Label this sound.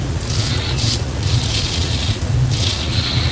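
razor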